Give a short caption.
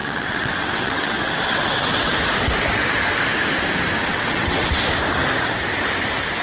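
Steady rush of river rapids heard from a tube raft shooting through whitewater.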